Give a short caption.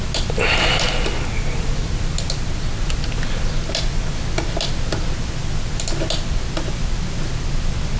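Scattered clicks of a computer mouse and keyboard, a dozen or so at irregular intervals, over a steady low hum.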